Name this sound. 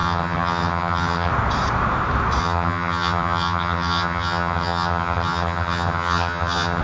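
spray paint can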